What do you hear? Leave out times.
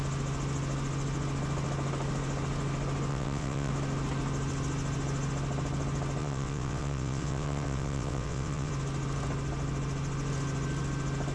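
Helicopter in flight heard from inside the cabin: a steady drone, with a strong low hum over a hiss and no change in pitch or level.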